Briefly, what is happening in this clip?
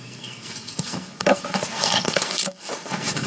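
Handling noise of a handheld camera being picked up and moved.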